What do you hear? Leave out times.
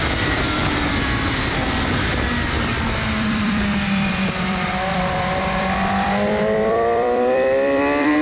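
2019 BMW S1000RR's inline-four engine through an Akrapovic exhaust, revving up and easing off several times at track speed, its pitch rising and falling, with wind rushing over the microphone.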